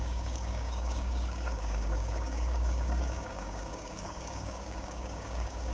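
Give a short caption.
Pot of chicken caldereta simmering, a steady quiet bubbling hiss, with a low hum underneath that drops in and out.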